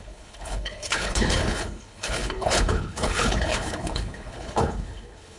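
Metal spoon stirring crisp broken thenkuzhal pieces coated in jaggery syrup in a glass bowl. Crunchy scraping and clinking comes in spells, with a sharp knock about four and a half seconds in.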